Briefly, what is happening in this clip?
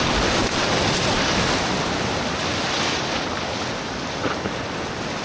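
Whitewater rapids rushing around an inflatable kayak as it runs down a steep, rocky river, with water splashing against the boat.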